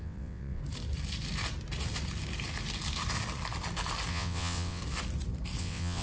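Clear plastic film over a paper print crinkling as it is handled, in irregular crackles that start about half a second in.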